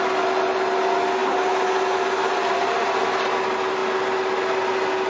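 Fishing vessel's machinery running with a steady hum and one constant droning tone.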